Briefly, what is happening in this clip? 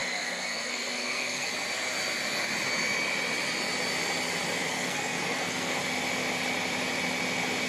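Hand blender motor running on its chopper bowl attachment, puréeing cooked chickpeas, tahini, lemon juice and water into hummus.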